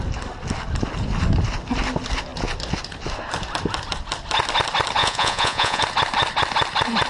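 Running steps and wind rumble on a helmet camera. From about three and a half seconds, a rapid, even string of shots from an ASGI G4-A1 airsoft rifle, about six sharp snaps a second.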